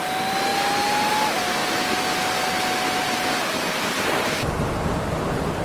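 Steady rush of wind and wet-road tyre noise on a helmet-mounted camera while riding a Suzuki Bandit motorcycle in rain, with the inline-four engine's faint note climbing slowly and dipping in pitch twice. Near the end the rush turns duller, with a low hum.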